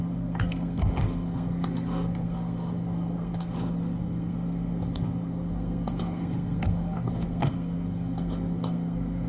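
Computer mouse clicks and keystrokes, about a dozen short sharp clicks at irregular intervals, over a steady low hum.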